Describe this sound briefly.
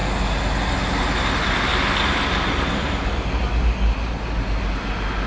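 East Midlands Trains Class 156 diesel multiple unit departing, its underfloor Cummins diesel engines running under power with steady engine and wheel noise.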